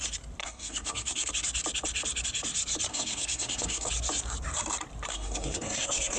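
Sandpaper rubbed by hand in quick back-and-forth strokes over a saw handle, with a brief pause near the end.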